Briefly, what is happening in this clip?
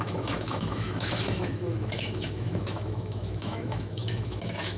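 A cooking utensil clinking and scraping against a pot in irregular light knocks as a thickening coconut-milk dish is stirred.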